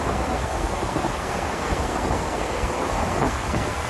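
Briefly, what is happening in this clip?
Ocean surf washing in under strong wind, with gusts buffeting the microphone in a steady low rumble.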